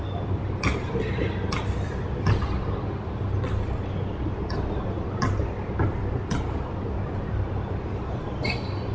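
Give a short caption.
Basketball bouncing on a hardwood gym court: faint, single thumps at uneven intervals, each with a short echo in the large hall.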